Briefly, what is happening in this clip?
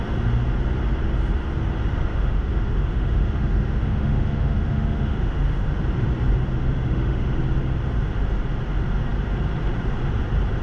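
Car pulling away from a stop and speeding up, heard from inside the cabin.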